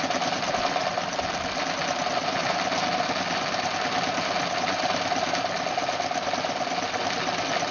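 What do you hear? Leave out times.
Domestic sewing machine running steadily at speed for free-motion stitching, its needle going rapidly up and down through the fabric.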